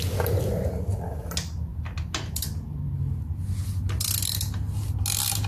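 Hand ratchet with a T45 Torx bit socket clicking in short runs as it is swung back and forth, loosening the front axle pinch bolt. The louder runs come about four and five seconds in, over a steady low hum.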